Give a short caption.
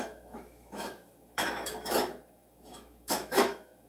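Tableware clinking and knocking as pieces are handled and set down.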